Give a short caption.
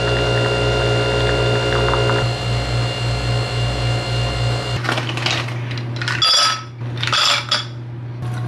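Kitchen sounds of an iced latte being made.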